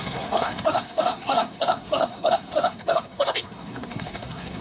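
A group of young scouts chanting short syllables in unison as a yel-yel, about three a second, stopping about three and a half seconds in.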